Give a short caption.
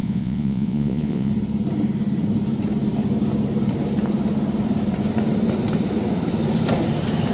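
Miniature railway diesel locomotive running steadily.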